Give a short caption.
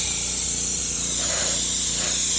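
Pressure washer spraying through a wheeled four-nozzle undercarriage cleaner: a steady hiss of water jets over the steady hum of the running pressure washer.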